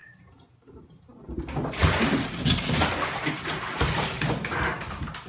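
A kitten splashing and scrambling in shallow bathwater in a tub. It starts suddenly about one and a half seconds in and goes on for about four seconds.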